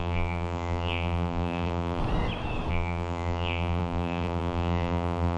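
A small bird chirping over and over, short high notes about twice a second, over a steady low background noise.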